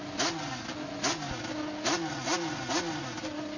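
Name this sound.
race car engine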